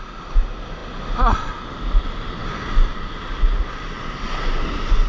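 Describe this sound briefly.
Broken surf churning and washing around a camera at the waterline, with wind buffeting the microphone.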